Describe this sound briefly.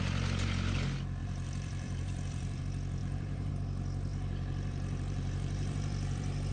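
Farm tractor engines running steadily while pulling hay machinery.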